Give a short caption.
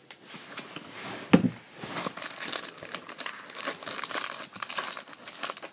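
A red foil trading-card pack wrapper crinkling and tearing as it is ripped open by hand.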